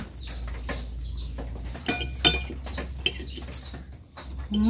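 Metal fork and spoon clinking and scraping against a ceramic plate during eating, in scattered sharp clinks. Birds chirp in the background.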